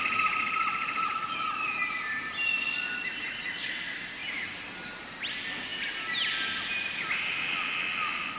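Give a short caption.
Several small birds chirping and trilling, with short calls and a few rapid trills. A steady high-pitched drone runs underneath them.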